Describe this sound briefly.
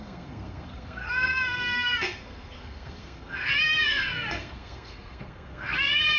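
Domestic cats meowing.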